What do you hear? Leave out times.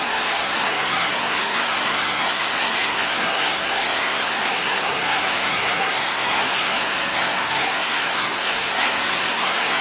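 Rows of textile mill machinery running together: a loud, steady, even din with no break or rhythm.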